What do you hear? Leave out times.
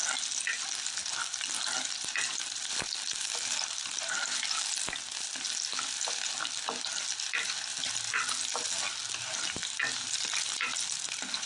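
Shallots and green chillies sizzling in hot oil in a clay pot, with irregular sharp pops and crackles. A wooden spoon stirs through them, scraping against the clay.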